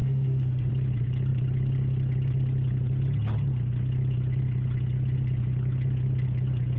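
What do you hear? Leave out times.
Exhaust of a mid-1970s Ford Granada Ghia with the engine running, a loud steady low drone from the tailpipe and silencer.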